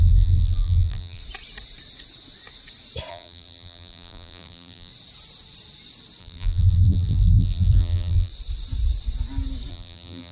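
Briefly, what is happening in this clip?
A steady, high-pitched insect chorus that runs without a break.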